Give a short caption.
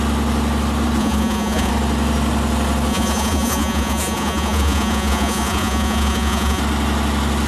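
Garbage truck's diesel engine running steadily.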